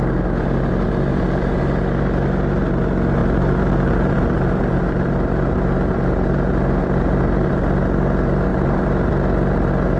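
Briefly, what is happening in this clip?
Paramotor engine and propeller running steadily in flight, a loud, even drone.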